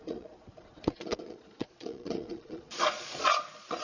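Chopped onion, scallion and scotch bonnet pepper being scraped off a cutting board into a pot, with light knocks and taps; about three seconds in, the vegetables sizzle in the hot oil.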